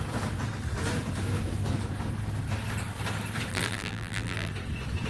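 A motor vehicle's engine running steadily: a low hum under a noisy rumble.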